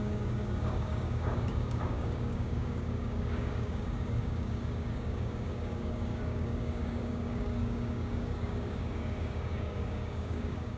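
Steady low drone of the train ferry's engines and on-board machinery, with a constant hum over it; it fades out near the end.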